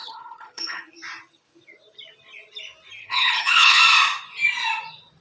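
Millefleur booted bantam chickens clucking, then a loud crow about three and a half seconds in, ending with a shorter final note.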